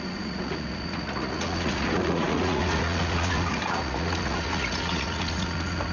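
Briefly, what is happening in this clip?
Doosan DX55W wheeled excavator's diesel engine running under hydraulic load, its hum swelling and easing. Bricks and broken stone clatter and rumble out of the bucket into a steel dump truck bed several times.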